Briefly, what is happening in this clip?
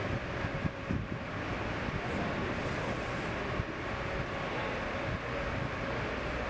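Steady machinery drone with a constant hum, over a rumbling noise bed; short bursts of hiss come and go a few times.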